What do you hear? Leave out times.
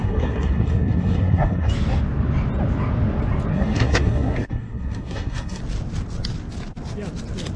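Dogs meeting through a chain-link fence: short yips and whimpers over a steady rumble of wind and body movement on a camera worn on a dog's back.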